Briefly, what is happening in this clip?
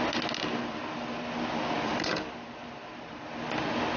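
Scissors snipping and small hard plastic clicks as a pink plastic dye tube is cut open.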